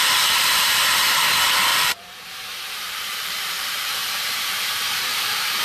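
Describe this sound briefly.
Steam locomotive's cylinder drain cocks blowing off steam in a loud, steady hiss.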